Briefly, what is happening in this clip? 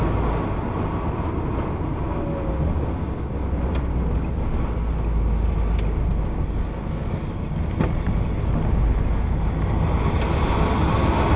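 A car driving along a narrow paved country lane, heard from inside the cabin through a dash cam's microphone: steady engine and tyre noise with a low rumble.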